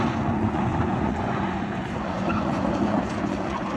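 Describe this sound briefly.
Suzuki Swift hatchback drifting in circles on loose dirt: the engine is held at high revs while the spinning tyres scrabble and spray dirt.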